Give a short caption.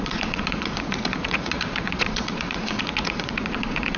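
Typing sound test on a stock Yunzii IF98 full-size mechanical keyboard with Gateron Yellow linear switches: fast continuous keystrokes and space bar presses.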